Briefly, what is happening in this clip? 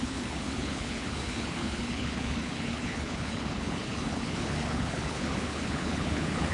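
Taipei Metro Wenhu line rubber-tyred train pulling away along the elevated guideway. A high whine fades early on, leaving a steady rushing noise of the receding train mixed with rain and wet-road traffic.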